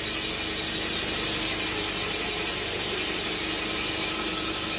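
Repco Programatic cylinder boring machine running with its boring bar turning inside a cylinder of a Nissan RB30 engine block: a steady mechanical whine with a high squeal over it, growing a little louder over the first second or two.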